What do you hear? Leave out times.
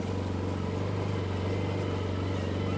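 A side-by-side UTV's engine running steadily while the vehicle drives along a dirt trail.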